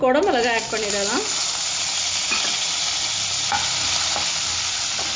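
Chopped green capsicum frying in hot oil in a nonstick kadai: a steady sizzle that begins about half a second in as the pieces hit the oil. A few sharp clicks from a steel spatula stirring against the pan come later on.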